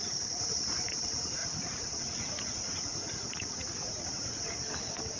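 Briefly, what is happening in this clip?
Crickets chirring in a steady, high-pitched chorus, with a few faint clicks scattered through.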